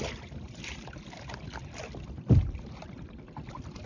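Work sounds on a small fishing boat at sea as the crew haul by hand after a counted pull: a steady low rumble of water and wind, a few light knocks, and one heavy thump about two and a half seconds in.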